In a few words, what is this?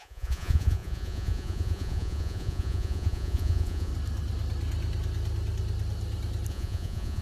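pickup truck engine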